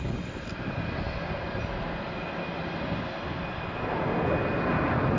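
Airbus A330-200 jet engines running at taxi power: a steady low rumble with a faint high whine, growing louder about three and a half seconds in.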